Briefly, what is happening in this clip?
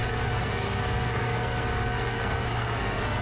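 Boat engine running with a steady low hum.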